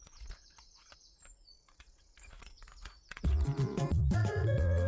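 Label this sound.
rooster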